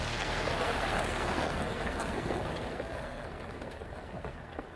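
Mitsubishi L200 pickup driving past on a loose gravel track, its tyres crunching over the stones. Loudest about half a second in, then fading as it moves away.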